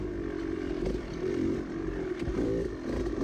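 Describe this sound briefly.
Dirt bike engine, heard from on the bike, revving up and falling back over and over as the rider works the throttle along a winding trail.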